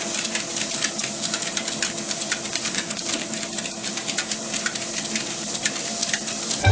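ProForm treadmill running with two corgi-type dogs trotting on its belt: a steady motor hum with quick, uneven ticking of paws and claws. It cuts off about six and a half seconds in.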